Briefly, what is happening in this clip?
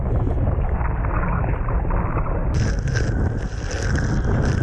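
Wind buffeting a helmet-camera microphone, with rough sea water sloshing and splashing against a capsized dinghy's hull.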